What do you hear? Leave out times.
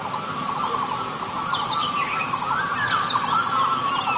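Hillside forest ambience: a steady chorus of many short calls at one pitch.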